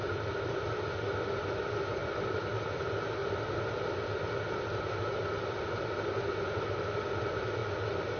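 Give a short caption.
Vevor portable diesel air heater running at full output: a steady blower fan and burner roar with a constant whine.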